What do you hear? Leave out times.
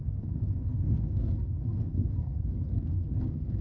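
Car driving on an unpaved dirt road, heard from inside the cabin: a steady low rumble of engine and tyres, with occasional light knocks from bumps in the road.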